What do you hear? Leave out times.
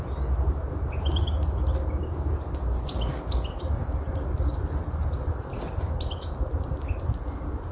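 European goldfinches giving short, high chirps, a few at a time, over a faint low rumble.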